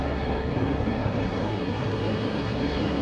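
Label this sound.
diesel engine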